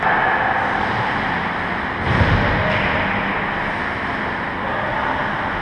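Ice hockey play on an indoor rink: skates scraping and carving the ice, heard as a steady noisy rush, with a dull thump about two seconds in.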